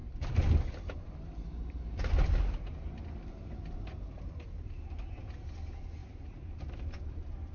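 Motorhome's engine running at low speed, heard from inside the cab as it drives slowly into a ferry, with two louder rumbling bumps about half a second and two seconds in.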